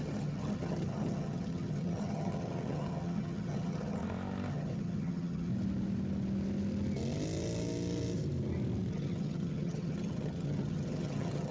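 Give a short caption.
Off-road vehicle engines running steadily.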